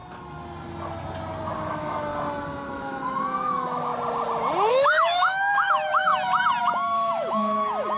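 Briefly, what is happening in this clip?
Several emergency-vehicle sirens from passing fire trucks and a police car, overlapping as they wail and yelp with their pitch sliding up and down.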